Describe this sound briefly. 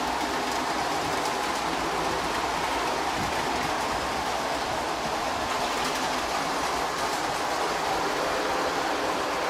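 Several postwar Lionel Alco F-A2 toy diesel locomotives running at once: a steady rolling whir of their electric motors and metal wheels on three-rail track, with no breaks or changes.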